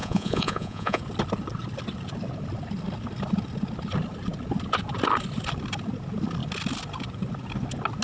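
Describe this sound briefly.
Colouring on paper by hand: irregular, scratchy rubbing strokes of a colouring stick on the sheet, with occasional light taps and knocks against the table.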